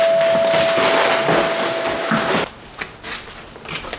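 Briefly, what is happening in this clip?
A doorbell chime's tone rings on over the crinkle of a chip bag.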